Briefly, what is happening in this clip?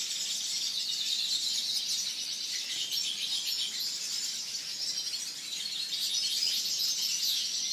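Dense chorus of many caged finches, European goldfinches among them, singing and twittering at once: an unbroken jumble of high chirps and trills.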